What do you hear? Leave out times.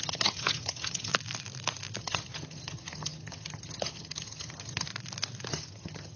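Burning straw crackling and popping rapidly and irregularly, over a low steady rumble.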